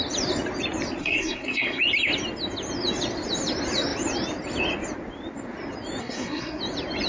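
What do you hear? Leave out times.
Wild birds chirping steadily.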